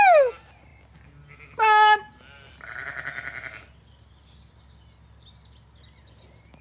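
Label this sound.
sheep call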